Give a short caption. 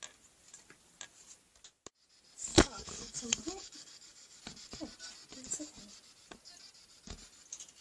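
Handling noise from gear being unpacked and set up.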